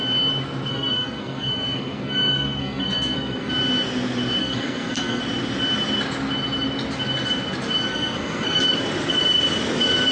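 Vehicle reversing alarm beeping about twice a second over a low steady engine hum. The beeping stops about a second before the end. There is one sharp click about five seconds in.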